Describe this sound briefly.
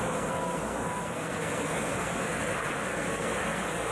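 Steady, loud industrial machinery noise from drilling-rig equipment, with a constant hum underneath.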